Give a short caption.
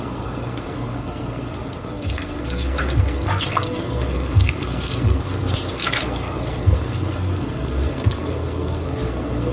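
Water dripping and trickling from cooked rice vermicelli as it is pressed by hand in a plastic colander over a sink, squeezing out the rinse water.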